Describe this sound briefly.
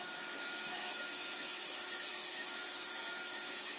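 Electric drill running steadily with a twist bit down the dipstick tube, drilling into the broken-off dipstick stuck inside.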